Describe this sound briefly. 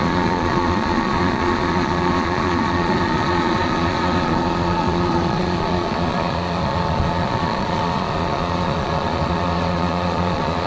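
A steady mechanical drone with several held tones, like an engine or motor running, shifting abruptly a few times.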